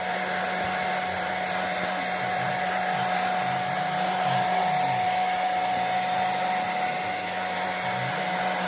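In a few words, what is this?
hair dryer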